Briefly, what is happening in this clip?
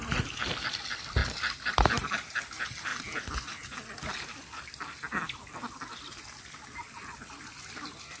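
Flock of domestic ducks quacking faintly, with scattered calls on and off.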